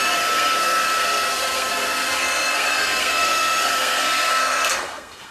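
Heat gun blowing hot air with a steady whine, melting white embossing powder. About five seconds in it is switched off and its fan spins down, the whine falling in pitch as the air noise stops.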